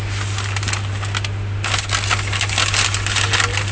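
A steady low hum with crackling, rustling clicks over it that grow denser from about two seconds in.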